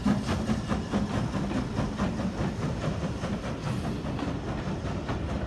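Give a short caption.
Steam locomotive working a train, its exhaust beats coming quicker as it gets away, with steam hiss.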